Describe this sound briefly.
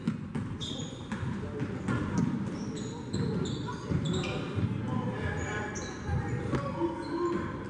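Basketball game sounds in a gym: a ball bouncing on the hardwood floor, sneakers squeaking in short bursts, and indistinct voices of players and spectators, all echoing in the hall.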